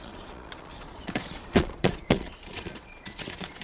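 Fingers working compost over seeds in small plastic pots set in a plastic tray: a handful of irregular light knocks and scrapes of plastic and compost, loudest just before and after the middle.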